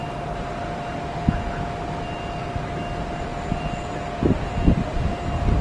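Class 166 Networker Turbo diesel multiple unit approaching, its rumble slowly growing louder over a steady high whine, with several short knocks in the last two seconds as it draws near.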